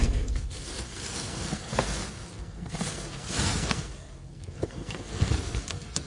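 Rummaging through discarded office goods in a dumpster: packaging and cardboard rustling, with scattered light knocks and clicks of items being shifted.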